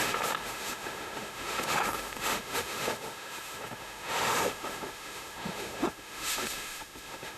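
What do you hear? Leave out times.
Camping gear being handled and stuffed into a waxed canvas backpack: irregular rustling and scraping of fabric.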